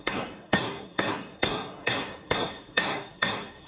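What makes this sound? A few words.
hammer and anvil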